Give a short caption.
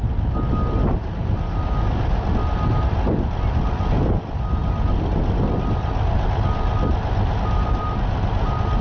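Caterpillar D8T crawler dozer's diesel engine running close by.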